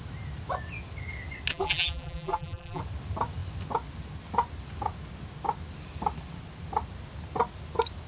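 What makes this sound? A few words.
chicken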